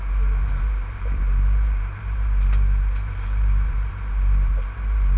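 Sport-fishing boat's engines running under way: a loud low rumble that swells and dips about once a second.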